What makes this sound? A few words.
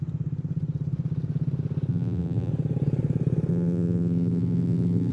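engine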